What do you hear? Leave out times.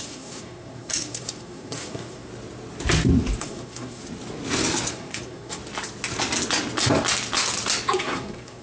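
Paper Kool-Aid drink-mix packets being handled and shaken so the powder settles to the bottom: scattered crinkling and clicking.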